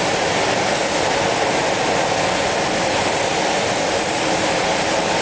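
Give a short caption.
Steady rushing air in a spray-painting booth: compressed-air spray guns misting the chrome solution over the booth's ventilation. The hiss holds at an even level without a break.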